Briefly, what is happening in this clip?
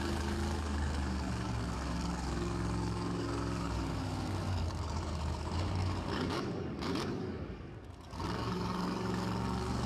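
Grave Digger monster truck's supercharged V8 revving hard as the truck drives and wheelies, the engine pitch rising and falling with the throttle.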